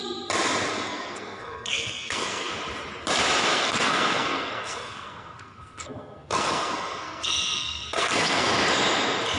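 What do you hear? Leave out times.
Badminton rackets striking the shuttlecock in rallies.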